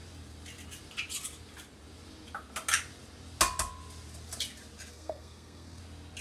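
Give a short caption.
Eggs being cracked against the rim of a glass blender jar and opened into it: a series of sharp, irregular taps and clicks, one with a brief glassy ring.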